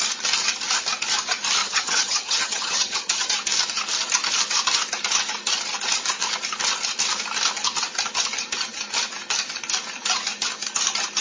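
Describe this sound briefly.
A spoon stirring milk mixed with agar-agar powder in a plastic measuring jug.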